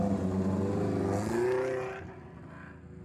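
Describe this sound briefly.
Off-road 4x4 jeep engine revving hard as it drives close past, its pitch climbing and wavering.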